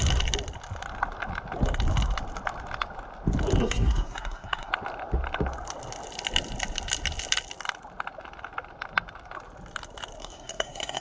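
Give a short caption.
Underwater sound picked up by a camera submerged among pier pilings: a dense, steady crackle of clicks.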